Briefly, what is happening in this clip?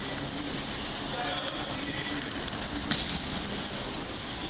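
Players' voices calling out during an indoor soccer game, over a steady dense background noise.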